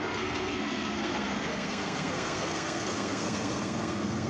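Airbus A330-300's twin turbofan engines at takeoff power as the airliner climbs away: a loud, steady jet roar, with a tone in it falling in pitch over the first second or so.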